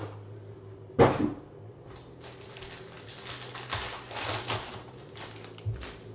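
Foil trading-card pack being torn open, its wrapper crinkling and crackling for a few seconds. A knock is heard about a second in, as of a card box set down on the table, with a few lighter clicks of handling.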